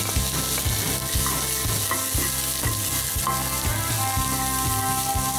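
Chopped onion sizzling in hot coconut oil with garlic and ginger paste, stirred with a wooden spatula.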